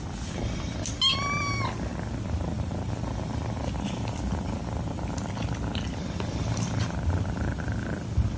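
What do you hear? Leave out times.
Feeding kittens purring steadily.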